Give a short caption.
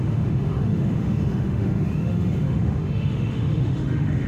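Dense street traffic of auto-rickshaws and motorcycles running steadily at a level crossing, a constant low engine rumble.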